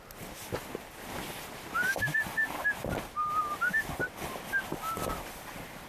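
A person whistling a short tune of quick notes that step up and down, over rustling and a few knocks as gear is handled.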